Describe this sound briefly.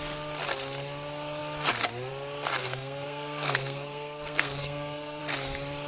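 Petrol brush cutter engine running fast and steady as it cuts grass.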